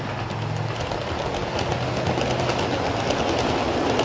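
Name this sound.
model train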